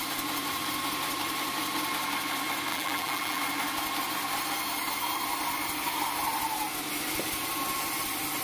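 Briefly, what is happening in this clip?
Band sawmill running steadily, its engine and blade giving a continuous even machine noise while sawing a teak log.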